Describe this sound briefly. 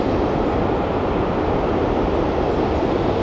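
A fast mountain river rushing steadily.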